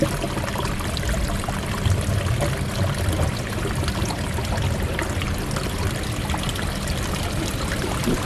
Freyburg Square, Chancery Street - Fountain Pumps